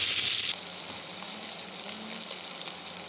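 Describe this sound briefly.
Pork belly slices sizzling and frying in their fat on a hot round griddle pan over a portable gas stove. The sizzle is a steady hiss that steps louder and quieter several times.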